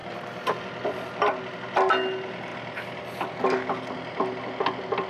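Steel pivot pin being worked into an excavator bucket's bore: a string of short metal clinks and knocks at uneven intervals, some ringing briefly, over the excavator's engine idling.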